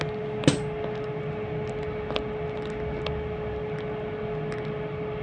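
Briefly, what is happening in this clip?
Inside a trolleybus standing at a stop.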